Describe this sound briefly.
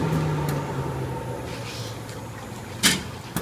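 An automated immersion parts washer's motor winding down.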